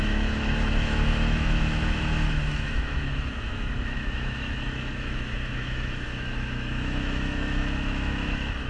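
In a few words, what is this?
ATV engine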